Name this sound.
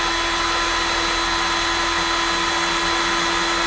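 drill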